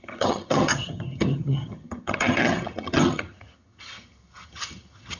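Knocks, scrapes and rattles of a cut metal bar being handled and pressed into place against an ATV's plastic front rack, in several uneven bursts with a pause in between.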